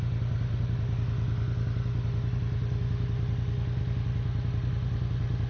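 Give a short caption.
Polaris RZR Turbo side-by-side's engine running steadily at low speed as it crawls over rocks, a constant low drone.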